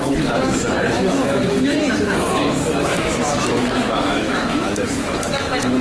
Charlottenburg, Berlin, Deutschland - wartenummer eins